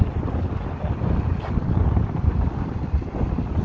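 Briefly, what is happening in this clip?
Wind rumbling on the microphone over road traffic.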